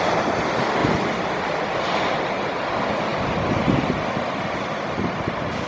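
Steady rushing noise of surf breaking on the shore, with wind buffeting the microphone and the distant roar of a Boeing 777-300ER's jet engines as the airliner climbs away. The sound begins to fade near the end.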